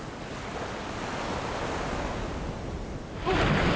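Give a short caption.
Water rushing and swishing along a sailboat's hull under way, with some wind on the microphone.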